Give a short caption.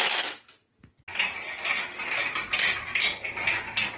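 Marbles rolling and clattering along plastic marble-run track, through spiral funnels and down a wavy slope: a running rattle with many sharp clicks.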